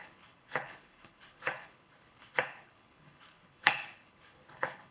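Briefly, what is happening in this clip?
Kitchen knife cutting a green chile on a wooden cutting board.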